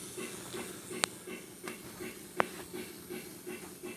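MRC Sound Station playing model-railway steam-locomotive sound: a soft hiss pulsing about three times a second, with two sharp clicks a little over a second apart.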